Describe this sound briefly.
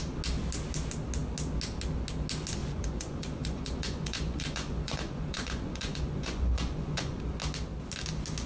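Long polished fingernails tapping rapidly on a hard speckled countertop.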